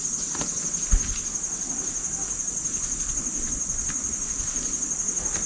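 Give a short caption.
A steady, high-pitched insect trill, rapidly pulsing and unbroken throughout.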